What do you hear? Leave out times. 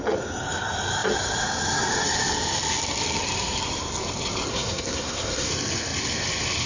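Molten lead poured from a tin can into a steel bench vise, hissing and sizzling as it hits the metal, with a few sharp clinks of the can against the vise.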